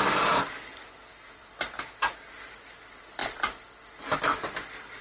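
Handling sounds while fitting parts of a monitor: a rubbing hiss that stops about half a second in, then a few scattered small clicks and taps.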